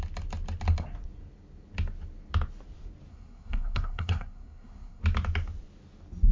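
Computer keyboard being typed on for ASMR: short runs of rapid key clicks separated by brief pauses.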